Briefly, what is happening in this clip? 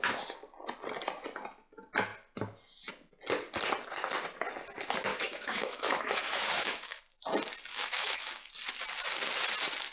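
Packaging being torn open: a plastic bag crinkling and tearing in a dense run of rustle.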